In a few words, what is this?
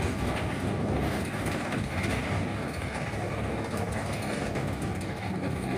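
tractor engine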